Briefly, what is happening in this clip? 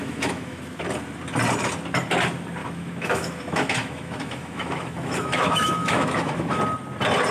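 Caterpillar hydraulic excavator running, its bucket scraping and clattering through a pile of broken rock with many sharp knocks.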